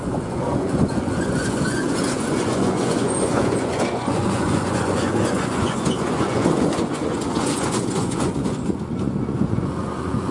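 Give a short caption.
Heavy loaded diesel lorries driving past: a steady, dense rumble of engines and tyres on the road.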